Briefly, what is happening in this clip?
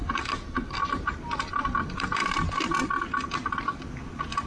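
A bicycle rattling and clicking as it is ridden along a road: a steady jingling rattle with many irregular sharp clicks and knocks.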